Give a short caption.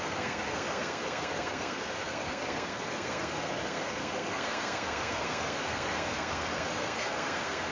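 Steady rain falling on the leaves of garden trees and shrubs, an even hiss that holds at one level throughout.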